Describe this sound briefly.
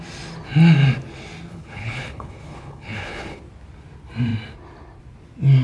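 A person crying.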